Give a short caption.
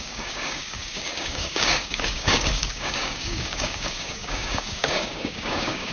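Mountain bike rolling fast down a dirt trail: tyres crunching over dirt and roots, with frequent rattling clicks and knocks from the bike and brush, and wind rumble on the camera.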